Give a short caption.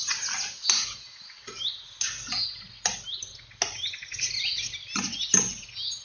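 Metal spoon clinking and scraping against a stainless steel saucepan as a thick cream and cheese sauce is stirred, with a bird chirping in quick high trills much of the time.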